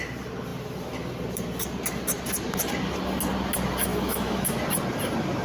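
A quick run of small, sharp clicks, about three a second, over a steady low rumble.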